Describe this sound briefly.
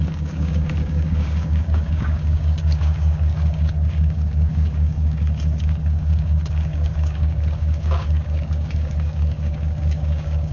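A vehicle engine idling steadily, a low, evenly pulsing rumble, with a few faint clicks of a knife scraping out a small fish.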